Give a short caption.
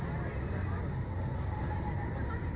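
Steady low rumbling noise with indistinct voices mixed in.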